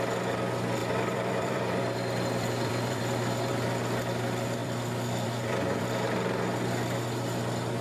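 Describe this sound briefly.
Vertical milling machine running with an end mill, a steady machine hum while taking a cut to mill a hex flat on a small round bar held in a collet block.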